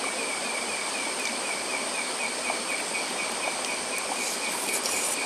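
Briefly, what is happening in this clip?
Night-time insect chorus: a fast pulsing trill with a high steady whine above it. A few brief clicks and scrapes of eating utensils break in.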